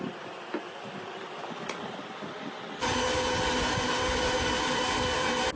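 Electric mixer grinder running steadily with a whine, blending a drink in its plastic jar; it starts abruptly about two and a half seconds in and cuts off about three seconds later. Before it, a few light knocks and one sharp click.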